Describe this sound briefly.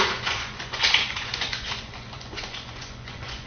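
Upper Deck hockey cards and pack wrapping being handled.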